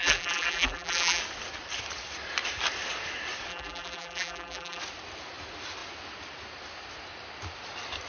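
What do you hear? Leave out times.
Footsteps on a dry, leaf-strewn dirt trail.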